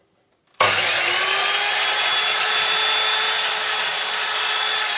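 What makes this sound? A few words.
mitre saw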